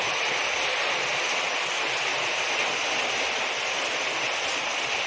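Steady, even hiss of background noise with no separate sounds standing out.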